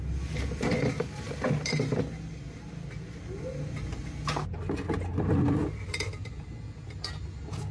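Junk in a plastic tub being handled: hard objects clink and knock against each other, and old newspapers rustle, in several short irregular bursts.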